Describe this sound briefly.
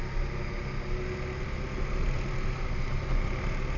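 ATV engine running steadily under way, heard from the rider's seat, its pitch slowly rising and falling as the throttle changes.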